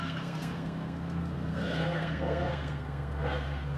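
Go-kart engines running at a distance, a steady low drone, with a deeper hum joining about a second in.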